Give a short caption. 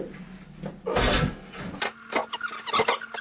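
A front-load washing machine being lifted and carried by hand, its sheet-metal cabinet knocking and rattling.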